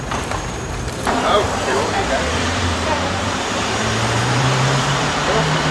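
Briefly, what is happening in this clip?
City street traffic: a vehicle's engine rising steadily in pitch as it drives past, over a constant street hum, with people's voices.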